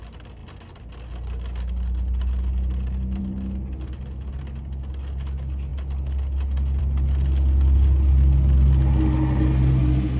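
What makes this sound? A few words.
car engine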